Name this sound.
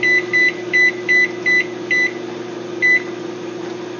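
microwave oven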